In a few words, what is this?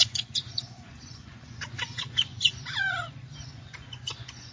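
animal calls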